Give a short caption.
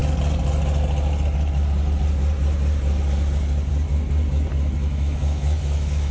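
Whipple-supercharged C5 Corvette Z06's LS6 V8 idling steadily.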